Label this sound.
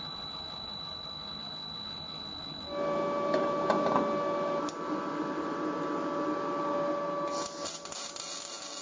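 welding arc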